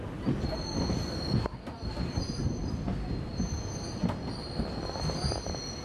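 Train running with its wheels squealing against the rails: high, steady squeals that come and go over a heavy rumble, with occasional sharp knocks.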